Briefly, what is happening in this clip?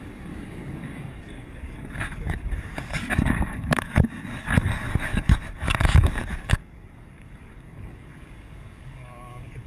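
Wind rushing and buffeting over an action camera's microphone high on a parasail.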